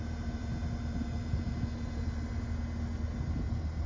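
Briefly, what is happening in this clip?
Caterpillar 259D compact track loader's diesel engine running steadily at idle, a constant low hum.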